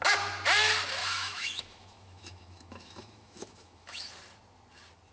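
The oil filter housing cap squeaks loudly twice in quick succession as a 36 mm wrench turns it loose. Faint rubbing and clicks follow, with a shorter rising squeak about three and a half seconds in, over a low steady hum.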